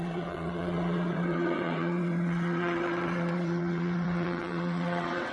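Twin turboprop engines of a high-wing light airliner running, a loud steady propeller drone over a rushing noise as the plane moves on the runway.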